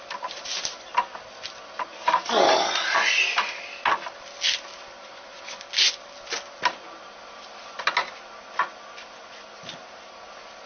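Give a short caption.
A metal blade working on a wooden stick: scattered sharp knocks and taps of wood against wood and metal.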